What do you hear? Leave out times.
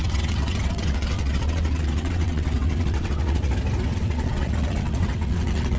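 Car engines idling with a steady deep rumble.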